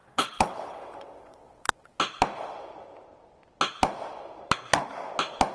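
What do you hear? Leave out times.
Handgun shots, each crack trailing off in echo.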